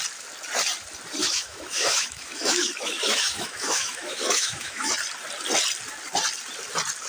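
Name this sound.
footsteps in water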